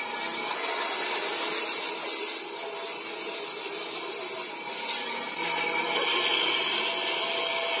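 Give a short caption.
Band saw running and cutting a curve through a thick softwood block: a steady, bright sawing noise of the blade in the wood.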